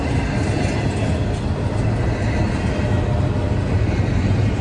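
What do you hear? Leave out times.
Double-stack intermodal freight train rolling steadily past at trackside: a continuous loud rumble of steel wheels on rail.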